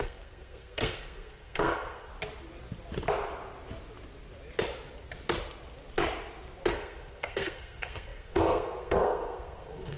Martelage / Cornimont, France - Martelage, ambiance 1
Dans le cadre de l’appel à projet culturel du Parc naturel régional des Ballons des Vosges “Mon village et l’artiste”